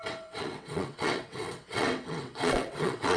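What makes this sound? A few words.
hand saw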